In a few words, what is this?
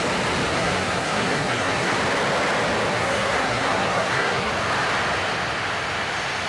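airplane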